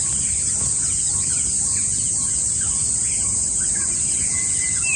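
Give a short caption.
Dawn ambience: a steady high-pitched drone of insects, with short bird chirps scattered throughout.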